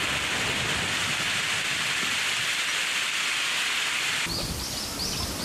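Steady hiss of running water that cuts off suddenly about four seconds in, followed by a bird giving a run of short, high chirps.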